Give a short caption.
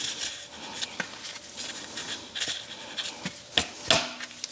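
Handling noise from reassembling a BMW double VANOS unit: soft rubbing of gloved hands on the parts.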